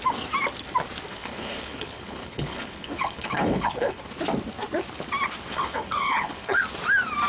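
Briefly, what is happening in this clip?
Sixteen-day-old puppies whimpering and squealing in short, high, wavering calls.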